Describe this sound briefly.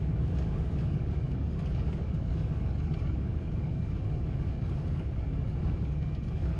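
Cabin noise inside a Boeing 777-200ER airliner during landing: a steady deep rumble of engines, airflow and airframe that slowly eases, with a few faint clicks.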